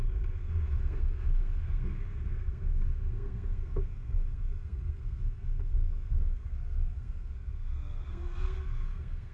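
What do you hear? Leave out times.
In-car sound of a car driven hard through an autocross course: the engine revs up and down between gear changes under a loud hiss of wind and tyres.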